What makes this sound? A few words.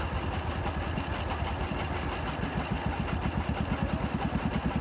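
tractor engine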